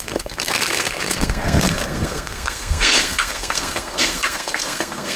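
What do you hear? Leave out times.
Close rustling of clothing and gear being handled in a small room, with irregular clicks and knocks from things bumping the camera.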